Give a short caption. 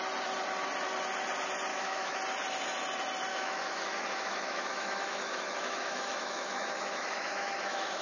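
1967 Belarus tractor's diesel engine running steadily under load as it pulls a rotavator through the soil, with a steady whine running through the engine sound.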